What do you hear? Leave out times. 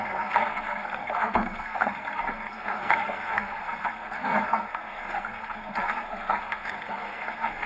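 Water rushing and splashing along the hull of a 505 racing dinghy under sail, with scattered short knocks and rattles from the boat's fittings and rigging.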